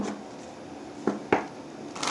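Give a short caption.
A tarot deck being shuffled by hand.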